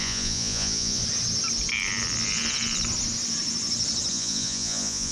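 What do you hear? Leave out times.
A steady, high insect chorus of crickets or similar singing insects.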